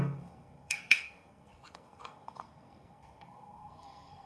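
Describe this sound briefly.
Steel oil-filter base plate and needle-nose pliers clinking and scraping against each other.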